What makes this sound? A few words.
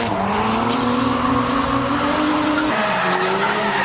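drift car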